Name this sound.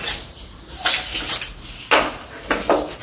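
tile work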